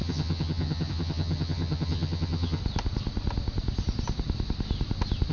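A small engine running steadily with a fast, even low throb. A steady high insect drone, scattered bird chirps and a couple of light clicks sit over it.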